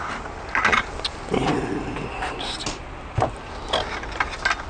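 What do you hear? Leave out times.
Scattered knocks, clicks and rustles of a plastic bucket and lid being handled as a plant's roots are lowered in and the lid lifted.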